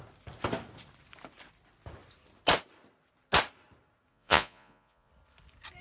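AK-pattern rifle fired in single shots, four loud reports roughly a second apart, with quieter knocks between them.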